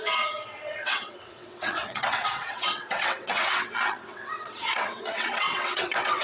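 Hands scooping and sweeping chopped fenugreek leaves across a stone countertop into a steel bowl: a quick, irregular run of rustling, brushing scrapes, with light knocks of the steel bowl against the counter.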